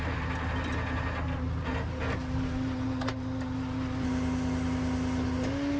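Tow truck's diesel engine running steadily, its pitch lifting briefly about five and a half seconds in. A few sharp clicks and knocks cut through it.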